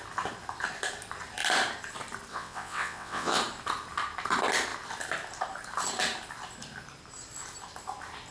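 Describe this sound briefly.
Kelpie-mix dog chewing raw beef tail.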